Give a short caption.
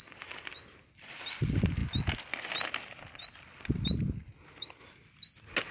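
Leaves and dry litter rustling and brushing as vegetation is pushed aside, with knocks and two low rumbles of handling noise on the microphone.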